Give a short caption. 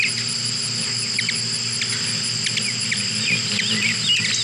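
Insect chorus with a constant high trill, overlaid by many short, sharp chirps scattered throughout.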